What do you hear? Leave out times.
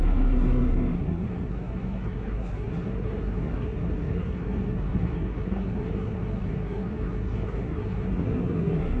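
Scania K230UB bus's five-cylinder diesel engine heard from inside the cabin.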